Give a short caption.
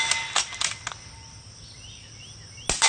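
Suppressed CZ 452 .22 LR bolt-action rifle shooting steel targets.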